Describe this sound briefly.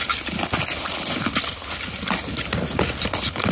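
Two dogs play-wrestling in snow: paws scuffling and crunching in the snow, with scattered short clicks and knocks.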